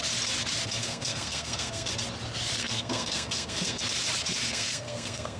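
A cloth shop towel wiping hemp oil over the painted metal side of a mini refrigerator: a faint, scratchy rubbing in strokes that stops about four and a half seconds in.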